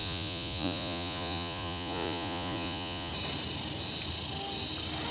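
Steady high-pitched drone of insects calling outdoors, pulsing slightly and evenly throughout.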